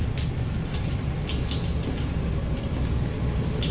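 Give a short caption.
Wheels of a camera dolly rolling along a track.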